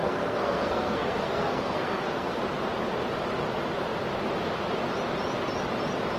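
Antonov An-124-100M's four Progress D-18T turbofans running on the landing roll, a steady distant jet rumble that eases slightly at first and then holds level. Near the end a small bird chirps repeatedly, about three quick chirps a second.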